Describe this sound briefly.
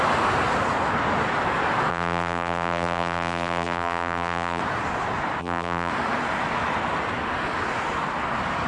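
Boeing C-17 Globemaster III's four Pratt & Whitney F117 turbofan engines at climb power as it flies away after takeoff: a steady, broad jet noise.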